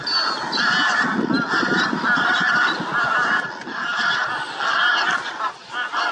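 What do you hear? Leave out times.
A large flock of waterfowl calling in flight: a dense, continuous chorus of many overlapping calls, with a low rumble beneath.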